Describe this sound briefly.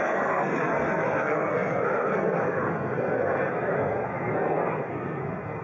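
Cessna Citation business jet's twin turbofans at takeoff power as it climbs out just after lift-off.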